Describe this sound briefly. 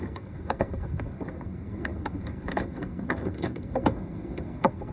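Light, irregular metal clicks and ticks of a socket on a short extension as a cover bolt is threaded in by hand.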